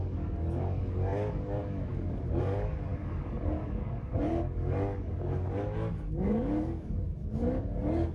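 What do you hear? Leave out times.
The naturally aspirated V8 of a Mercedes C63 AMG Black Series, heard from inside the cabin, revving up in quick repeated surges as the rear wheels spin and the car slides sideways on ice.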